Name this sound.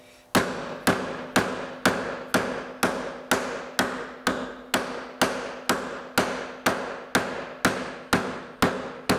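mallet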